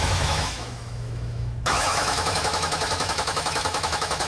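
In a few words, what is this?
starter motor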